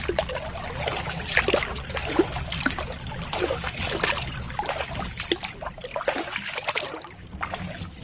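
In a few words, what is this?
stream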